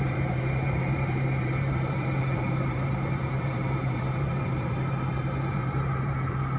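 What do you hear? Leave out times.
Cabin noise of a Piper Meridian in cruise flight: its Pratt & Whitney PT6A turboprop and propeller making a loud, steady drone with a deep constant hum.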